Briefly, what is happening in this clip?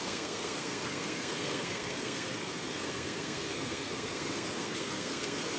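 Water pouring steadily over the stone sill of a water gate, heard close up as a loud, even rush.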